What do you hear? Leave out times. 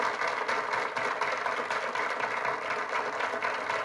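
Studio audience applauding: a steady, dense clapping.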